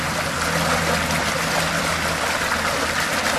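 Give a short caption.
Water pouring out of a culvert drain pipe into a creek, splashing and rushing steadily, with a low rumble underneath that swells and eases.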